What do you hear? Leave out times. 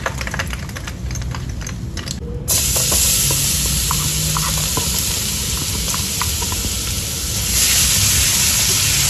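Battered chicken pieces frying in hot oil, a crackling sizzle with metal tongs clicking as the pieces are turned and lifted out.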